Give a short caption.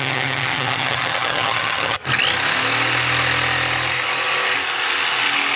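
Corded jigsaw cutting a circle out of plywood, its motor running steadily.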